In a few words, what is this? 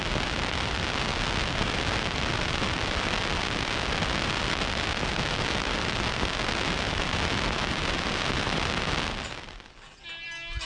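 rushing noise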